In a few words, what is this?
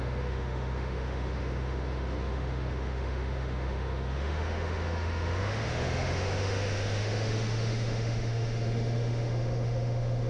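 light aircraft engine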